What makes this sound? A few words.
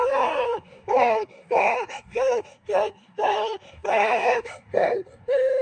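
baby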